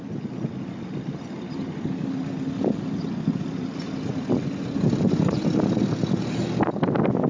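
Open vintage military jeep driving, heard from on board: a steady engine drone with short rattles and knocks from the vehicle, which come thick and fast in the second half.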